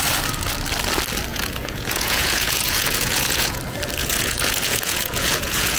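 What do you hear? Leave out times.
Plastic bags of packaged candy crinkling and rustling as they are handled and pulled from a display bin, in irregular waves, with a steady low rumble underneath.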